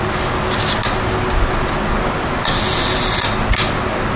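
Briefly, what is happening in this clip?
Mechanism of a Yashicaflex C twin-lens reflex camera with a Copal leaf shutter being worked by hand: sharp mechanical clicks.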